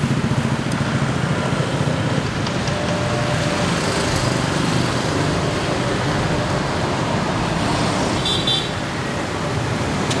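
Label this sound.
road traffic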